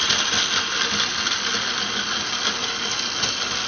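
Battery-powered micro toy train running on plastic track: its small electric motor and plastic gears whir steadily, with light clicks.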